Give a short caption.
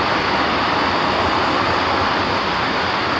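Steady outdoor background noise of wind and distant road traffic.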